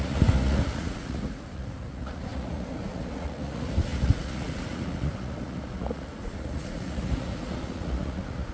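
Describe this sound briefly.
Surf breaking on the beach with wind buffeting the microphone.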